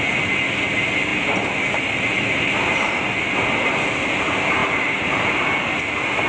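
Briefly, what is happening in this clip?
Automated lumber saw line running steadily.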